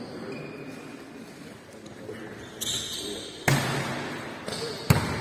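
Basketballs bouncing on a hardwood gym floor, a few irregular bounces in the second half, each echoing in the large sports hall.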